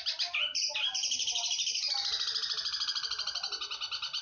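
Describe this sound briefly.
Oriental dollarbird giving fast, harsh chattering calls in a rapid volley.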